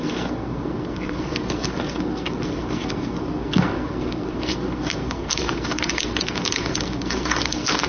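Wrapper of a trading-card pack being crinkled and torn open by gloved hands: one sharp crack about three and a half seconds in, then a dense run of crinkling, tearing crackles.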